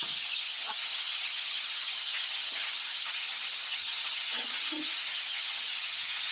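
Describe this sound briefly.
Chicken pieces frying in a pan on the stove: a steady sizzle.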